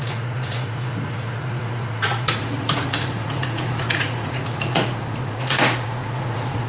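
Typing on a computer keyboard: irregular, sparse keystrokes in small clusters, with one louder clack about five and a half seconds in, over a steady low hum.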